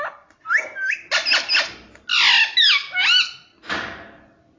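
Indian ringneck parakeet squawking and chattering in a rapid string of calls that slide up and down in pitch, ending with a harsher, noisier squawk about three and a half seconds in; it stops about four and a half seconds in.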